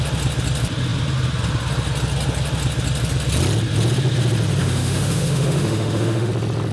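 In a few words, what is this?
sports car engine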